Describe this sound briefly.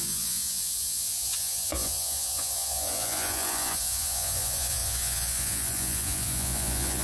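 A few light metal knocks.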